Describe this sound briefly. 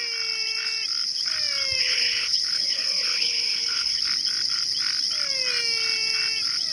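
Animal chorus in the soundtrack.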